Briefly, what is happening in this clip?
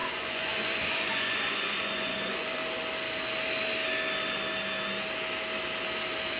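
Vacuum cleaner running steadily over a rug, a constant motor hum with a high whine on top.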